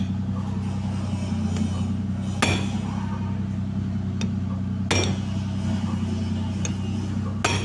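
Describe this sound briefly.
Hammer blows on a steel drift bar driving the pinion shaft out of a DA64V differential carrier.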